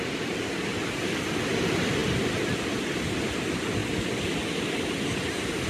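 Low ocean waves breaking and washing up a sandy beach, a steady rush of surf that swells slightly about one and a half seconds in.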